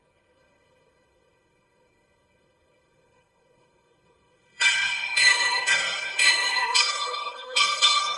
Rue du Président Poincaré, Quesnoy-sur-Deûle, France - Le-Quesnoy-sur-Deûle - carillon de l'hôtel de ville
Le-Quesnoy-sur-Deûle (Nord)
Carillon de l'hôtel de ville
Ritournelles automatisées
France métropolitaine, France, 14 June 2020